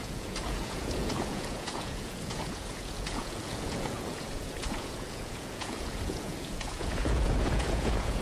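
Thunderstorm: steady rain with scattered drop ticks, and a heavy roll of thunder swelling about seven seconds in.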